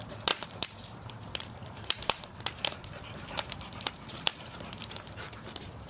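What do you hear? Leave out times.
Wood fire crackling in a mesh fire pit, with irregular sharp pops throughout.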